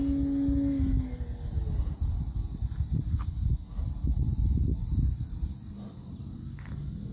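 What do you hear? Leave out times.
Electric motor and propeller of an E-flite Night Radian RC glider running under throttle.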